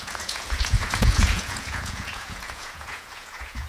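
Audience applauding, fading out over the last second or so. About a second in come loud thumps and bumps from a microphone being handled as it is moved along the panel table.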